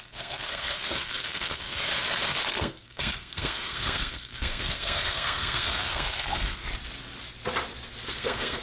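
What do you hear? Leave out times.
Plastic packaging wrap crinkling and rustling as a ceramic shaving mug is unwrapped by hand, in uneven handfuls with short pauses.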